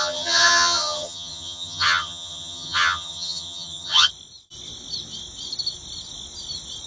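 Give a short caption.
Crickets chirping steadily.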